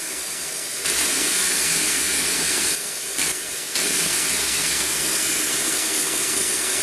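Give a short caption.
A steady mechanical drone with hiss and a low hum.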